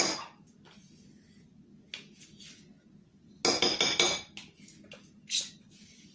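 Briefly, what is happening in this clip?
A spoon scraping and knocking mascarpone cheese out of its tub into a mixing bowl.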